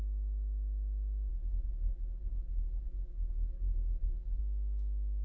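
Steady electrical mains hum: a low buzz with a stack of steady overtones, and a faint high-pitched whine above it.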